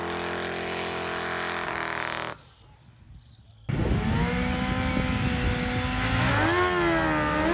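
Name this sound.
drag racing vehicle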